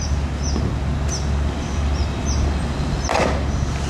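A baseball smacking into a catcher's leather mitt: two sharp smacks near the end, about a second apart, the second the louder. Faint bird chirps throughout.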